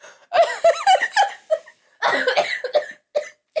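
A woman laughing hard in short bursts, breaking into coughs about halfway through.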